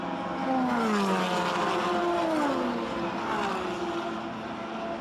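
Race car engines going by on the track, several overlapping engine notes each falling in pitch as the cars pass. The loudest is about a second in.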